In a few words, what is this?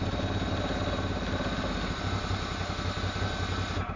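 ATV engine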